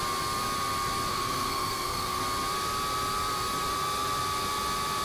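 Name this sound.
drone motors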